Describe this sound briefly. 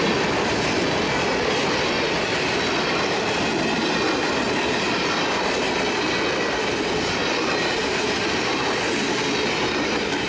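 Freight train of mixed tank cars, refrigerated boxcars and covered hoppers rolling past close by, wheels clattering steadily over the rails. It grows briefly louder.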